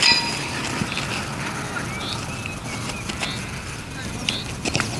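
A boot striking a Gaelic football in a long-range free kick: one sharp thud near the end, after a quiet run-up on grass.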